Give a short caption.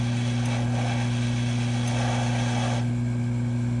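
Hot air rework station blowing on the PMIC to melt its solder so the chip can be lifted: an even air hiss over a steady electrical hum.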